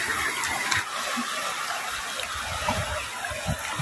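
River water flowing, a steady even rush. A low fluttering sound joins in during the second half.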